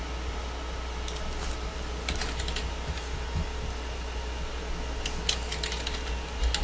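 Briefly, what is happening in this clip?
Typing on a computer keyboard: keystrokes come in short bursts with pauses between them, over a steady low hum.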